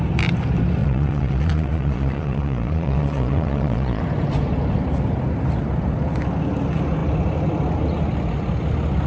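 A vehicle engine idling with a steady low rumble, with a few faint ticks over it.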